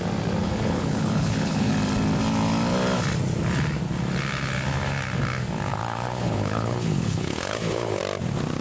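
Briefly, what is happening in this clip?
Trail motorcycles revving hard as they climb a muddy, rutted hill track, with the engine pitch rising and falling repeatedly with the throttle. People's voices are heard at times over the engines.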